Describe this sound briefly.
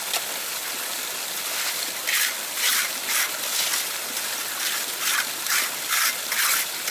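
Water running steadily.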